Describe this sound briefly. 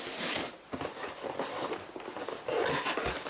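Cardboard retail box being handled and its lid opened by hand.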